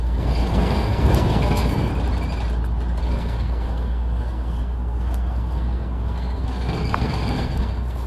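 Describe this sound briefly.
A bus engine running as the bus drives, heard from inside on the upper deck, with scattered knocks and rattles.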